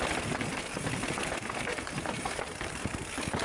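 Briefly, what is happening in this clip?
Mountain bike rattling and clattering down concrete steps: a dense, continuous run of knocks from the bike jolting over each step edge.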